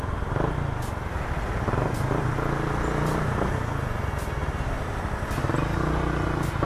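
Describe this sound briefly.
Yamaha Sniper 150's single-cylinder four-stroke engine running as the motorcycle rides along, its note shifting a little in pitch, under steady road and wind noise.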